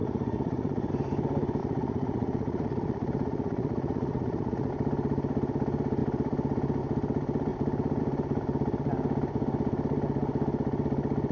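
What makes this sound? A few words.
motorcycle engine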